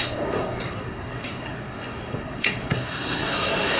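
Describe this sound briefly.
Small clicks of a blue twist-lock power connector being handled into a moving-head beam light's power inlet.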